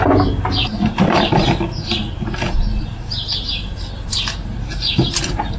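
A plastic string of LED fairy lights rustling and clicking as it is gathered and coiled by hand, the bulbs and wire knocking together in irregular bursts. Short bird chirps come and go.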